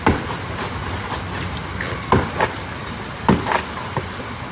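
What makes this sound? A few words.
banana plant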